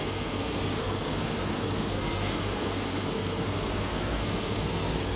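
Steady background hiss with a faint low electrical hum underneath, even throughout, with no speech.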